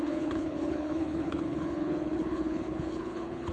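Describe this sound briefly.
Single-seater race car engines running at high revs as the cars pass along the straight.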